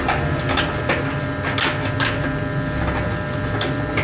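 A sheet of paper being folded and pressed into a bag shape by hand, giving irregular crisp crinkles and ticks, over a steady low hum.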